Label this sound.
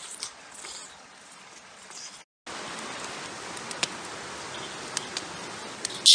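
sizzling wok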